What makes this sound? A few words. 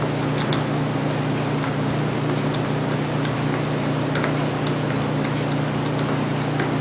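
lock pick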